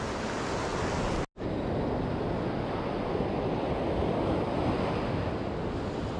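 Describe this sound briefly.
Steady rush of sea waves mixed with wind buffeting the microphone.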